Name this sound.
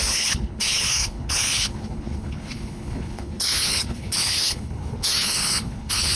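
spray finish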